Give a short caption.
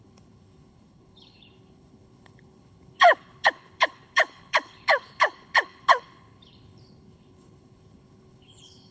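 Turkey call worked at the lips by a hunter calling a tom, giving two runs of yelps.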